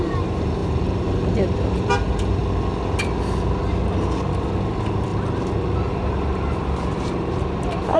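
Steady low outdoor rumble with a constant hum, like traffic or a running engine, with faint children's voices now and then.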